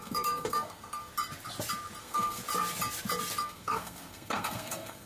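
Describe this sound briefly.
A metal ladle stirring and scraping dry grain being roasted in a metal pot over a wood fire, with many short knocks and scrapes against the pot and a light sizzle.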